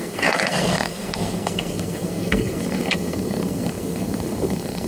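Sipping through a plastic straw from a lidded plastic cup: the straw creaks in the lid, with a few short rustles and a couple of sharp clicks over a low steady hum.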